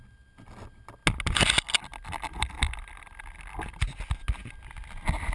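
Loud, irregular rustling, scraping and knocking picked up through the glider's onboard camera as the model is pulled out of dry brush and handled, starting about a second in.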